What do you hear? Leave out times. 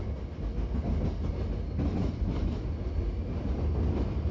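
Hankyu 7000-series commuter train running, heard inside the car by its closed doors: a steady low rumble of wheels on rail with clicks and clacks over the joints.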